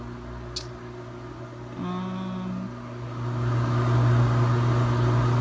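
A steady low electrical hum, as of a running appliance, that grows louder with added hiss about three and a half seconds in; a single short click comes near the start.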